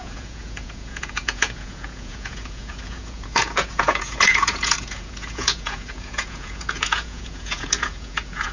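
Light clicks, taps and small plastic knocks as screws are undone and a circuit board is handled and lifted out of a small plastic radio case. There are a few scattered clicks at first, a sharper click about three and a half seconds in, then a run of irregular clicks and rattles.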